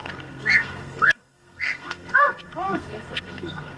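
Doberman whining and yipping while heeling: four short high cries that rise and fall in pitch, the loudest about two and a half seconds in.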